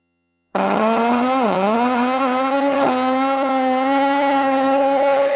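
Drag racing car's engine at full throttle launching down the strip. It cuts in abruptly about a second in, its pitch dips sharply once, then it holds a high, steady note.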